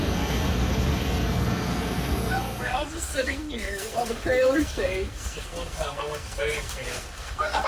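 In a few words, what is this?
wind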